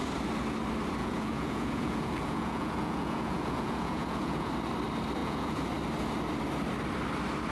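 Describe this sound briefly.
Fire engine running steadily at the fire scene, driving its pump to supply the hose lines laid from it: a constant, loud engine drone with a steady hum that does not change.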